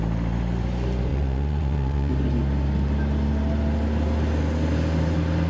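Old carbureted engine of a Tofaş car running steadily under way, heard from inside the cabin. The mixture has just been adjusted by the mechanic, who says it is fine now.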